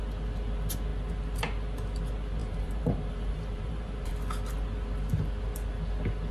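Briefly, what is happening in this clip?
Light clicks and knocks from a kitchen knife and avocado handled on a wooden cutting board.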